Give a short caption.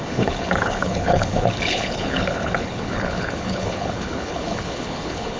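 Underwater ambience heard through a camera housing.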